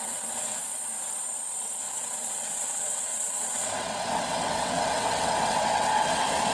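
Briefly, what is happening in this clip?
Milling machine running a 5 mm end mill through brass.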